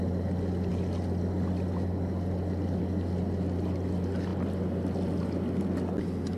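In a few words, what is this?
motor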